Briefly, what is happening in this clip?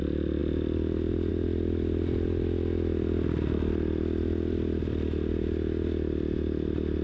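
Dirt bike engine running steadily at trail-riding speed, its note rising and falling a little with the throttle.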